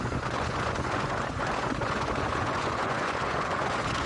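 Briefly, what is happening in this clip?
Steady rush of wind over the microphone, mixed with the engine and road noise of a motorcycle riding along a paved road.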